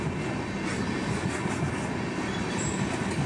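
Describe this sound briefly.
Aluminum coal gondolas of a long coal train rolling past at close range: a loud, steady running noise of steel wheels on the rails and rattling car bodies.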